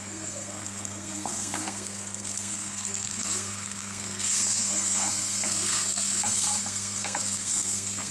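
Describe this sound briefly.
A wooden spatula stirs grated coconut and sugarcane jaggery in a hot nonstick pan, with a soft sizzle and light scraping clicks.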